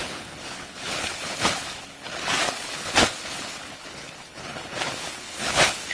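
A large plastic sack rustling as it is shaken out, with dry debris pouring from it onto the ground. The noise comes in several separate bursts; the loudest is about halfway through and another is near the end.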